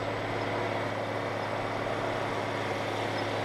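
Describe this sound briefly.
Steiger Cougar ST280 tractor's diesel engine running steadily under load while pulling a mulch finisher through the soil.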